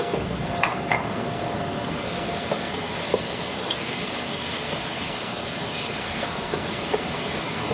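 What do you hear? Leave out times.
Chopped mirepoix and ground shiitake stems sautéing with a steady sizzle in a copper saucepan while a wooden spoon stirs them.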